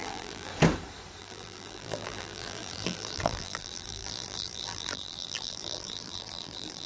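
Crickets chirping in a steady, pulsing chorus, with a few scattered clicks and one sharper knock about half a second in.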